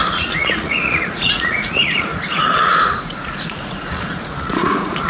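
Small songbirds chirping, with a run of short rising and falling notes in the first three seconds, over a faint steady low rush.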